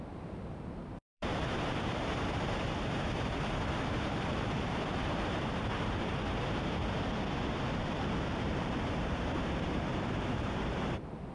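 Steady rushing of water from a canyon creek and waterfall, with no distinct events in it. It cuts out briefly about a second in, comes back much louder, and drops back to a quieter rush near the end.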